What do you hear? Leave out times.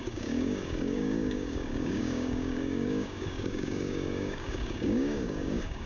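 KTM 300 XC two-stroke dirt bike engine under way on trail, its pitch rising and falling as the throttle is opened and rolled off.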